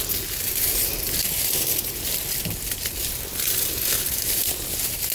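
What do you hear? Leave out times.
Hand pruners snipping through bunches of iris leaves, an irregular run of sharp snips and crunches with the rustle and crinkle of the foliage being gripped and pulled.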